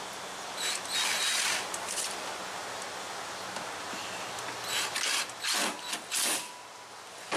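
Cordless drill/driver running in short bursts as it drives screws into the plastic case of a window air conditioner, a group of bursts about half a second in and several more in the second half.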